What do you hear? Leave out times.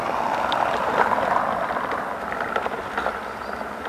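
Bicycle rolling over cobblestone paving: a steady rumble from the tyres.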